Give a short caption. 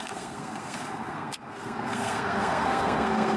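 A motor vehicle passing.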